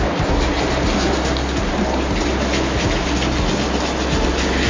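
A brass fitting being rubbed and scrubbed by hand with a pad: a continuous scratchy rubbing, over a steady low hum.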